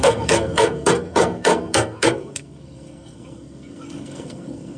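Hammer blows, about nine in quick succession over a little more than two seconds, each with a short ring, then stopping.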